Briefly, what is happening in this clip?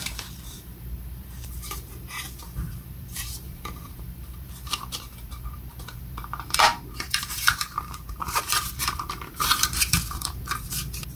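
Plastic model kit parts of a Bandai Cup Noodle kit being pressed together by hand: scattered clicks and snaps as the pieces seat, with short bouts of plastic rubbing and scraping.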